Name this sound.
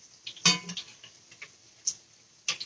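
frying oil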